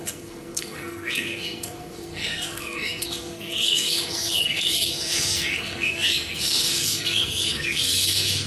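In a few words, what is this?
birds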